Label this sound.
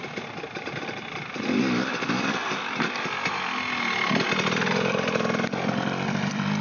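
motorcycle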